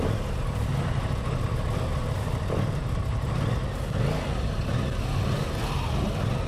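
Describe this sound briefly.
Aprilia Tuono 660 parallel-twin engine idling steadily.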